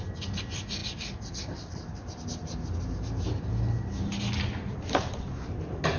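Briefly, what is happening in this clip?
Bristles of a water brush stroking over watercolour paper, a faint scratchy rubbing.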